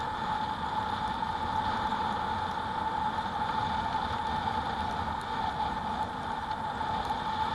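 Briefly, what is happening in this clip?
Riding noise from an e-bike on the move: steady wind and road noise with a constant mid-pitched whine.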